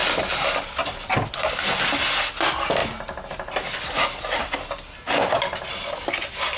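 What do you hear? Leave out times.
Handling noise of props being arranged on a wooden crate: irregular knocks and clatter of small hard objects set down on wood.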